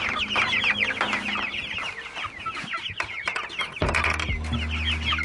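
A flock of young Cornish Cross broiler chicks peeping continuously, many short, high, falling peeps overlapping. A brief knock about three and a half seconds in, then a low steady hum under the peeping.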